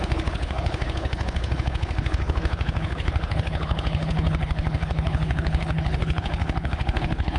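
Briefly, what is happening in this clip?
Eicher 241 NC tractor's single-cylinder air-cooled diesel engine running steadily under load while pulling an eight-tyne cultivator through ploughed soil, with rapid, even exhaust beats.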